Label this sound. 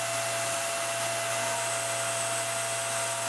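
CNC mill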